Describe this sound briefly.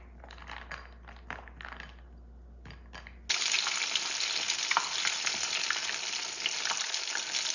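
Wooden chopsticks stirring a flour batter in a glass bowl, with light clicks and taps.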